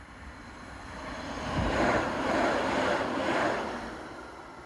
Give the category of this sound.
Soundscapes > Urban